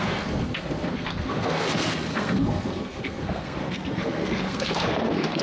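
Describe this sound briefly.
Wind buffeting the microphone over the steady running of a fishing boat's motor and the sea.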